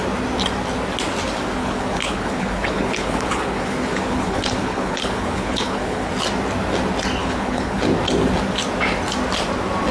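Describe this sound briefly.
Close-miked eating sounds: a person chewing and biting paratha with chicken curry by hand, with irregular short wet clicks and smacks from the mouth. A low steady hum runs underneath.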